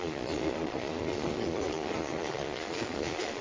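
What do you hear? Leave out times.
Running noise of an express passenger train heard from its open doorway, wheels on rail, as it passes a freight train of covered wagons on the next track.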